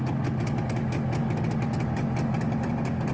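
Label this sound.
motorcycle engine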